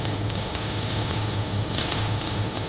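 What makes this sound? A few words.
welding arc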